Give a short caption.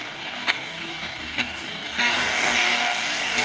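Pensonic portable AM/FM radio putting out loud static hiss through its speaker, with scattered crackles and clicks as the AM/FM selector switch is worked.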